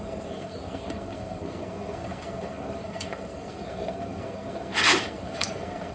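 Gas burner firing a brick melting furnace, running with a steady hum. A short scrape about four and a half seconds in, then a click.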